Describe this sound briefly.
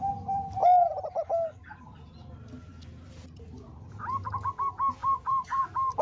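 Zebra dove (perkutut) cooing: four phrases, each a rapid run of short staccato coo notes ending in a few louder, lower notes.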